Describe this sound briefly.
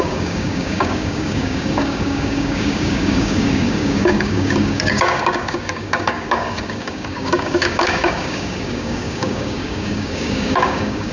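A spoon scraping and tapping against a blender jug while scooping thick blended frappe into a plastic cup, heard as scattered clicks and knocks in several bunches.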